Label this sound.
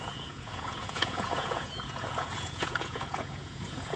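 water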